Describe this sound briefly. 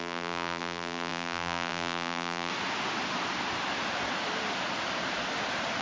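Water pouring over a river weir: a steady rushing that neither rises nor falls.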